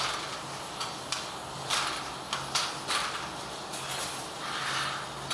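Handloom with a korvai border-weaving attachment in operation: repeated clacks and short sliding rasps of the loom's wooden and metal mechanism, coming irregularly about every half second to second, over a steady low hum.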